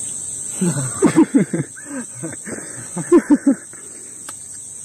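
Steady high-pitched drone of insects, crickets or cicadas. It is broken twice, about a second in and about three seconds in, by a short run of three or four quick voice-like pulses that fall in pitch.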